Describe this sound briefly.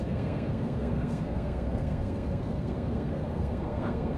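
Steady drone of a coach travelling at motorway speed, heard from inside the passenger cabin: engine and tyre noise at an even level.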